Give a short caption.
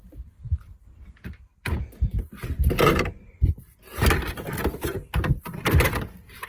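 Plastic engine cover of a Mercedes OM642 V6 diesel being handled, lowered onto the engine and pushed down into place: a string of irregular hollow plastic knocks, clunks and scrapes.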